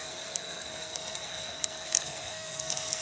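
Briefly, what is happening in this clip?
A 1/12-scale RC Liebherr 636 track loader's electric motors and gear drive whine steadily as it crawls on its tracks into a dirt pile and lifts its bucket.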